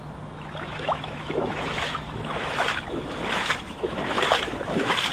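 Footsteps wading through shallow floodwater: a splash and slosh with each stride, a little more than one a second, growing louder from about a second in.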